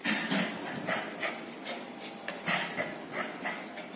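Lhasa Apso puppy at play, making a quick string of short breathy sounds, two or three a second, with no barking.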